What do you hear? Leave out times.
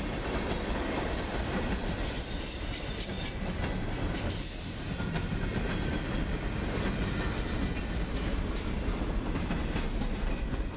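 Freight train rolling past close by: a long string of tank cars, boxcars and covered hoppers running over the rails, loud and steady with a few brief dips.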